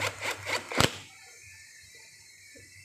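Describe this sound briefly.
Clicks and knocks of hard parts being handled as the front brake master cylinder reservoir on a Honda Vario's handlebar is closed up after topping up the brake fluid.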